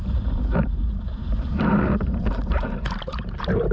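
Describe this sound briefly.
Wind and water rushing past a windsurf rig planing at speed.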